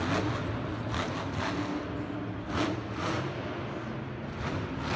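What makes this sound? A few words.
monster truck engine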